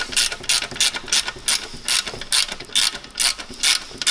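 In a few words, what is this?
ratchet wrench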